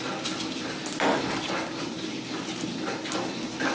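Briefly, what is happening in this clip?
Ragdoll kittens batting at a ball toy on a wire fixed to a wooden door.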